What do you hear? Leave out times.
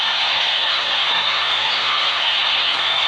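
HO-scale model freight cars rolling past on the layout's track: a steady rolling noise of small metal wheels on rails, with no pauses.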